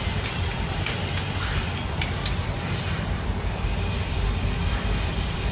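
A hand rubbing grout over glazed wall tiles, a soft scrubbing hiss with a few light clicks, over a steady low rumble.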